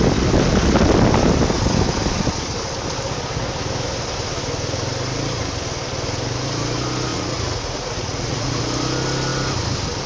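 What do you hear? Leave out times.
A motor vehicle's engine running steadily as it moves through shallow floodwater.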